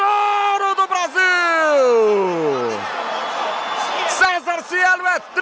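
Men yelling in celebration at a race win: a long held yell that slides down in pitch over about three seconds, then a run of short excited shouts near the end, over crowd noise.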